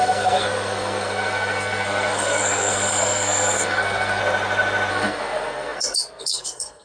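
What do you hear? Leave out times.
Metal lathe running under a cut, turning a large metal part: a steady motor hum with a whine and cutting noise.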